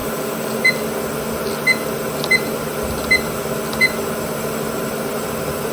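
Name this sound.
UPS beeper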